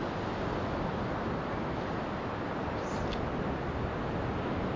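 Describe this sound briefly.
Surf breaking and washing up a flat sandy beach, a steady rushing noise with some low wind rumble.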